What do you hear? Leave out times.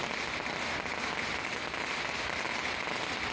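Firecrackers going off in a crowd.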